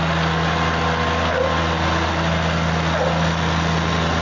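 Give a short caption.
Oliver row-crop tractor engine working under load as it pulls a weighted sled.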